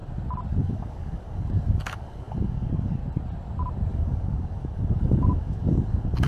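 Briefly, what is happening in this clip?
Low, uneven rumble of a handheld camera being moved about, with three short beeps and two sharp clicks.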